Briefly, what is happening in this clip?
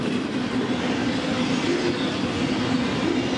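Double-stack intermodal well cars rolling past at steady speed: steel wheels running over the rail joints, with a steady low drone.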